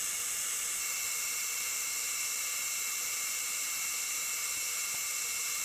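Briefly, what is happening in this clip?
A hand-held turning tool cutting a spinning cast-resin pen blank on a lathe: a steady high hiss as the plastic peels away, over the lathe's steady whine.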